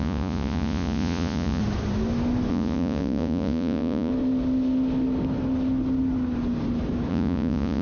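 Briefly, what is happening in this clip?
Jet ski engine running at speed, a steady drone that steps up and down in pitch a few times as the throttle changes, over the rush of spray along the hull and wind on the microphone.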